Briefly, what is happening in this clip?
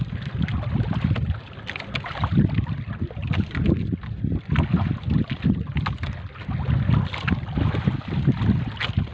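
Wind buffeting the microphone over water slapping and splashing at a small boat's hull, with the wet trammel net rustling and dripping as it is hauled in over the gunwale.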